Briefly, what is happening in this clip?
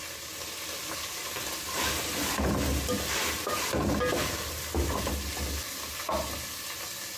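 A few sharp clicks and knocks as a blender cup is handled.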